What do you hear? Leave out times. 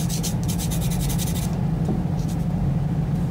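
Graphite pencil scratching over drawing paper in runs of quick strokes with short pauses between them, over a steady low hum.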